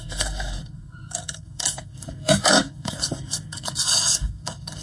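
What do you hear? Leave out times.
Paper being cut with scissors and handled at a craft table: irregular rustling and crinkling of paper strips with short snips and clicks.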